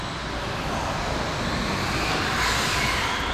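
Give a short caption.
Radio-controlled cars running on an indoor track: a motor whine that rises and falls in pitch several times as they speed up and slow down, over a steady rushing noise.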